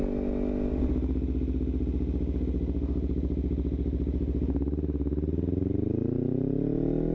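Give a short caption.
Kawasaki Ninja 300's parallel-twin engine on the move.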